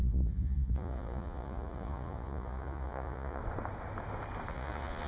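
Wind rumbling on the microphone for about a second. Then a steady hiss of a Kia Soul's tyres and engine on coarse asphalt as it approaches, growing a little louder near the end, with a few light ticks.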